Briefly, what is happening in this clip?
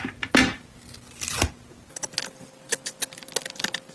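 Close-up handling noises of gloved hands working small toy parts.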